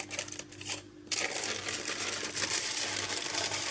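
Sheet of baking paper crinkling and rustling as it is peeled off the back of a freshly baked sponge cake, with a short pause about a second in.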